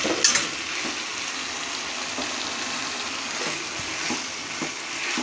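Water poured into a hot pan of frying potatoes and peas, sizzling with a steady hiss as a ladle stirs it in.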